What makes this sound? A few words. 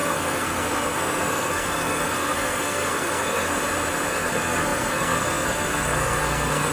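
machine noise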